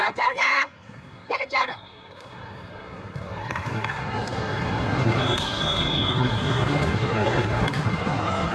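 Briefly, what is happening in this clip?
Basketball dribbled and bouncing on a hardwood gym floor during a children's game, with many voices from players and spectators echoing in the hall.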